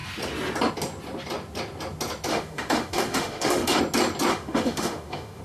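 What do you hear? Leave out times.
Knocks and clatter of tools and wood being shifted and set down on a workbench.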